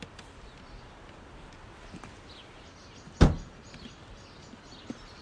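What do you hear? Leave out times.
A car's rear door and boot lid being slammed shut.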